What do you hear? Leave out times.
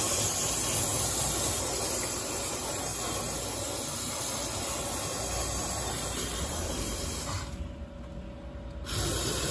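Handheld steam cleaner blowing a jet of steam onto an iced-up refrigerator evaporator coil to melt the ice blockage.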